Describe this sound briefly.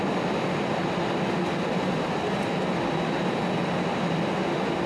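Steady cabin noise of a jet airliner taxiing after landing: engines at idle and air-conditioning hiss, with a steady low hum and a faint high whine.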